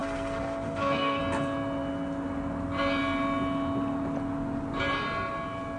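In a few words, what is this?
bell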